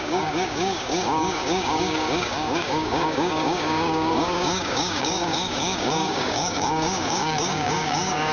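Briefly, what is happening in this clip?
Small two-stroke petrol engines of 1/5-scale RC cars running on the track, their pitch swinging up and down over and over as the throttle is worked, with more than one engine heard at once.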